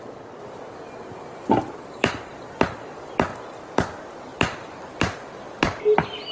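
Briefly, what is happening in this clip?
A hand tool chopping at wood.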